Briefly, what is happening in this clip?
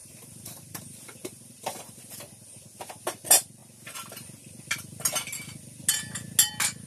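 Clinks and knocks of metal pots and utensils being handled, several with a short metallic ring.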